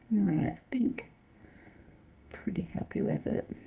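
A woman muttering softly under her breath: two short utterances, then a longer phrase near the end.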